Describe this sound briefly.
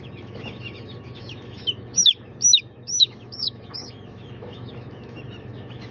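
Chicks peeping, with short high peeps coming in bursts.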